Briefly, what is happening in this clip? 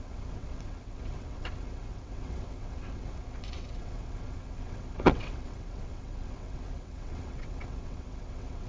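Steady low engine rumble of a vehicle idling in stopped traffic, heard from inside the cab.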